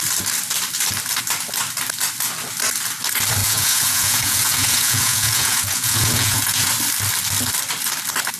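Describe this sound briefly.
Shredded pork carnitas frying in their own lard in a nonstick pan.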